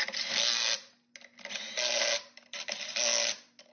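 Cordless impact wrench hammering lug nuts tight on a car wheel, in several short bursts with pauses between them as it moves from nut to nut.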